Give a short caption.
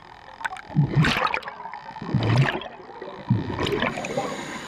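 Scuba diver breathing through a regulator underwater, heard close up.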